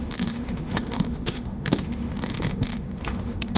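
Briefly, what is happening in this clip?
Clay poker chips being handled at the table, clicking against each other in a scatter of quick, irregular clicks.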